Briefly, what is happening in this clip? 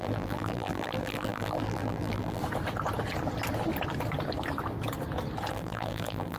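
Puppies lapping water from a plastic bucket: many quick, irregular wet clicks and splashes.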